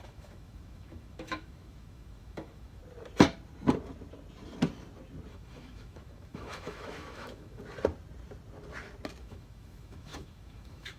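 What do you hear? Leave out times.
Cardboard Funko Pop box and clear plastic box protector being handled: scattered light clicks and taps.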